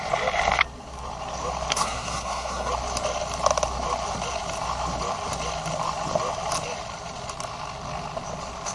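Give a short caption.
Hobby servo motors of a small hexapod walking robot whirring and grinding as its legs step, heard close up from a camera riding on its back; the servos' gears are nearly worn out and creak and grind.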